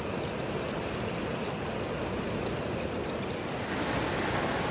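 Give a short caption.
Steady rush of flowing water, as from a stream or waterfall.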